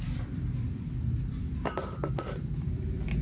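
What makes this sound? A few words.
spoon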